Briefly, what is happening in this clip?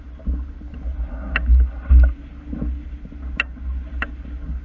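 Water splashing and slapping against a small wooden sailing dinghy's hull as it moves under sail, with irregular sharp knocks and ticks. A steady low rumble of wind on the microphone runs underneath.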